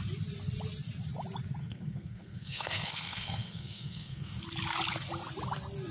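Footsteps wading through a flooded rice paddy, water and mud sloshing with each step, about every two seconds, over a steady low rumble.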